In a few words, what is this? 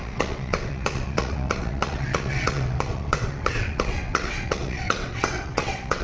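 meat cleaver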